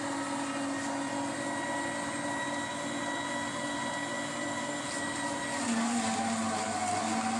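Electric vertical slow juicer running with a steady motor hum and whine as it presses apple and vegetables. About five and a half seconds in, the pitch dips slightly and the sound grows a little louder.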